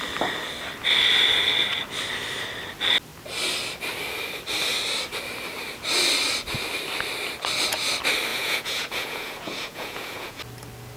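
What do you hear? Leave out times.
A person breathing hard in uneven, wheezy, sniffling breaths.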